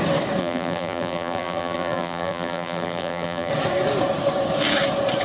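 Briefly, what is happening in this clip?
Miniature steam locomotive blowing off steam.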